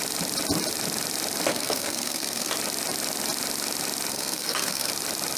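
Live-steam model locomotive with a vertical boiler, standing under steam and hissing steadily, with a few light clicks.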